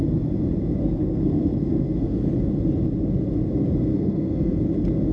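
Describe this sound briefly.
Steady engine and airflow noise inside the cabin of a Boeing 757-200 in flight, from its Rolls-Royce RB211 turbofans, a deep even drone with faint steady high tones above it.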